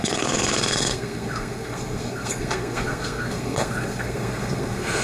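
Propane torch with HHO gas mixed into its intake: the flame flutters in a rapid, pulsing buzz for about a second and then stops abruptly, leaving a faint hiss. A single sharp click comes nearly four seconds in.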